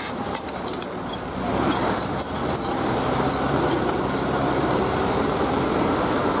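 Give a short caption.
Small crawler bulldozer's diesel engine running steadily as the machine pushes dirt, its pitch wavering slightly with the load.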